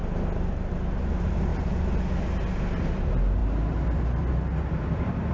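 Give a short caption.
Diesel engine of a Scania N94UD double-decker bus, heard from the upper deck with road noise while the bus is under way. The engine note shifts in steps several times as it changes speed.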